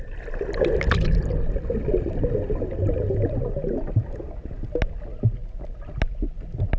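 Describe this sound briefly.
Muffled underwater sound picked up by a camera in a waterproof housing.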